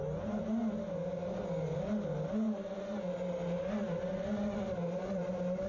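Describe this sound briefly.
A five-inch FPV freestyle quadcopter's four T-Motor F60 III 2500kv brushless motors, spinning three-blade props, whine continuously, heard close up from the onboard camera. The pitch wobbles up and down constantly with throttle changes.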